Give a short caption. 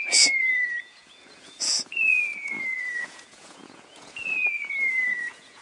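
Hunting-dog beeper collar in point mode sounding its hawk-scream signal.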